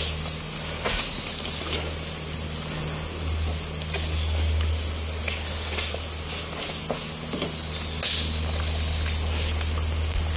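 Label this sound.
insects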